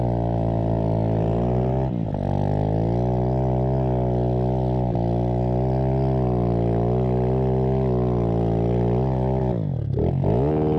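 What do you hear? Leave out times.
Small motorcycle engine running while ridden, the revs rising and falling with the throttle.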